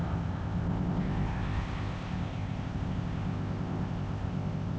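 Steady road traffic noise: a continuous rumble of cars and other motor vehicles on a busy city road.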